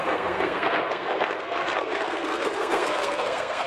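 F-16 fighter jet flying past, its engine a loud, steady jet roar with a rapid crackle running through it.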